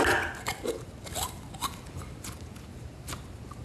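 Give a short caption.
Clear slime being pulled out of a plastic tub into a glass bowl: scattered sticky clicks and pops with plastic handling noise.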